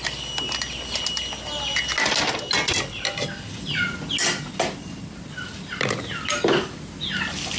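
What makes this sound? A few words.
papaya shredder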